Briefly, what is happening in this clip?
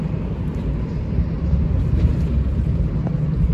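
City street ambience: a steady low rumble of traffic, with a few faint clicks over it.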